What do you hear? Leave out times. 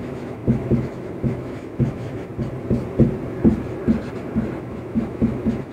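Marker pen writing on a whiteboard.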